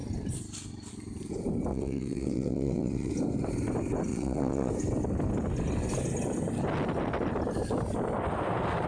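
Quad (ATV) engine running as it is ridden under throttle. The sound is steady, with a brief drop in level about a second in.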